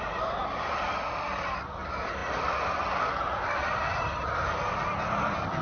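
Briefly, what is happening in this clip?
A large flock of laying hens clucking and calling all at once, a dense continuous chatter of overlapping calls.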